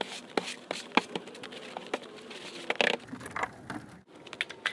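Snow brush sweeping snow off a pickup truck's hood: a run of irregular brushing strokes and scrapes. A brief break about four seconds in is followed by a few light clicks.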